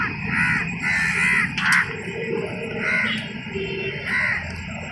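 Crows cawing outdoors in a run of short repeated caws, close together for the first couple of seconds and then sparser, with one sharp click about two seconds in.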